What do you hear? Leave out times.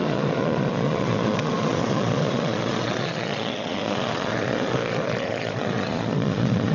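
A pack of supermoto motorcycles racing, many engines revving hard together, their pitch rising and falling as the bikes accelerate and shift.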